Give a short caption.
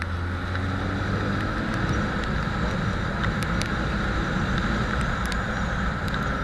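Motorcycle riding along, its engine running steadily under constant road and wind noise.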